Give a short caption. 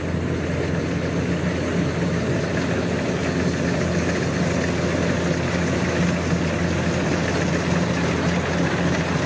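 Kubota DC93 rice combine harvester at work cutting ripe rice: a steady engine hum under the clatter of its cutting and threshing machinery, growing steadily louder as the machine comes closer.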